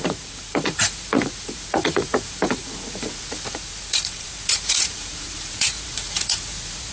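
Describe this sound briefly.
Revolver being handled: an irregular run of sharp metallic clicks and clacks, about a dozen in all.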